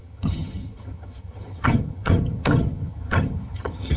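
Cast aluminium motor end bracket knocking against a washing-machine motor as it is pushed and rocked on over a newly fitted bearing: about five sharp knocks with a short ring, about half a second apart, starting near the middle.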